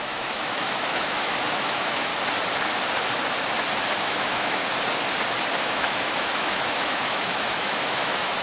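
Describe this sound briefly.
Steady, even hiss of running water with a few faint ticks like drips.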